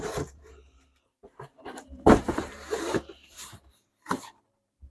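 Cardboard shoe boxes being handled and stacked, with a few short scraping and bumping sounds; the longest comes about two and a half seconds in.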